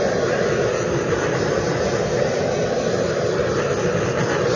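Handheld torch burning with a steady hiss and roar, passed over wet poured acrylic paint to pop surface bubbles.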